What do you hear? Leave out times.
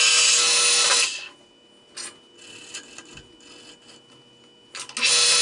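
A turning gouge cutting into a wood blank spinning on a Central Machinery mini lathe, with a loud steady hiss of shaving over the hum of the machine, as the square blank is roughed down to a cylinder.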